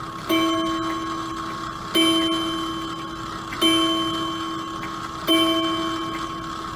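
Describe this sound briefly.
New Haven banjo clock, case closed, striking nine o'clock.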